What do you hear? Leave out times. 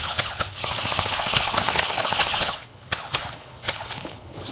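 Airsoft rifle firing rapid full-auto bursts.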